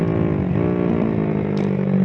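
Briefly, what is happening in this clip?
Pit bike's four-stroke engine at speed, heard up close from on the bike: it revs up with the pitch rising, drops briefly at a gear change, climbs again.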